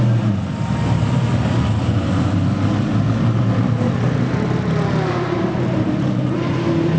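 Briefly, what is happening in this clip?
Race car engines on a circuit. First comes a deep, heavy engine rumble as a car pulls away.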